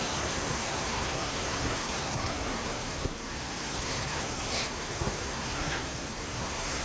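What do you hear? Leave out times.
Steady rushing of flowing creek water.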